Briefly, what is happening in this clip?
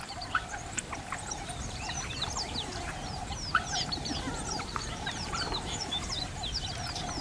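African wild dog pups squeaking and twittering as they jostle to suckle: many short, high, falling chirps over a steady hum.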